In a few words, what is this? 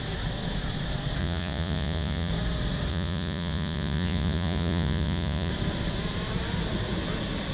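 voices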